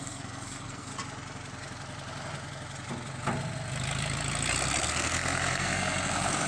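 Farm tractor's engine idling steadily, with a single knock about three seconds in; the engine sound grows louder and deeper from about three and a half seconds in.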